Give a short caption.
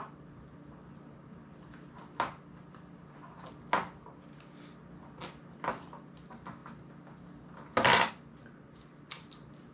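Scattered clicks, taps and short scrapes of a small screwdriver and pry tool working on a metal-bodied flip phone as it is taken apart.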